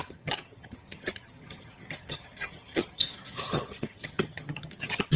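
Close-up eating noises: chewing and smacking on braised chicken eaten by hand, and slurping of soup from a glass cup, with scattered small clicks. A short hummed 'mm' near the end.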